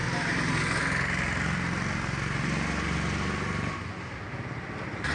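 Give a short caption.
A small engine running steadily.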